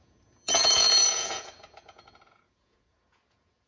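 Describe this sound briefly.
Metal tool-belt hardware, a steel hammer loop with its mounting tabs, clinking against a hard countertop several times. Each knock rings briefly with a bright metallic tone.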